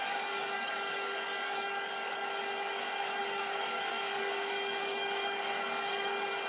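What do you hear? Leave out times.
A jointer-planer runs steadily with its dust extraction, cutting oak boards fed across the cutterhead, with brief hissy stretches as the wood is cut.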